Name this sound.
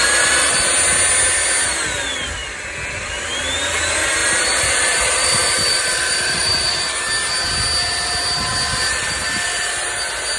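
ground screw driver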